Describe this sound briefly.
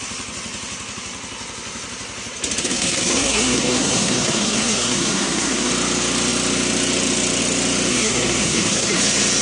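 Small petrol engine running a belt-driven disk mill.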